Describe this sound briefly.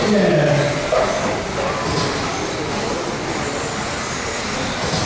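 Steady running noise of 1/10-scale electric off-road RC buggies with 13.5-turn brushless motors racing round an indoor dirt track, echoing in the hall.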